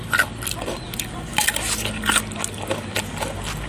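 Crisp crunching bites and chewing of a raw papaya stalk: a string of sharp snaps, the loudest about one and a half seconds in.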